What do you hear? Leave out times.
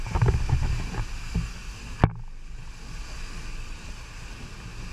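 Steam locomotive at work: a steady hiss of steam over a low rumble, with scattered knocks.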